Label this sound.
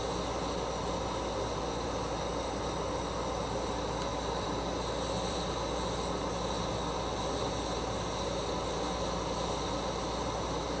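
gas stove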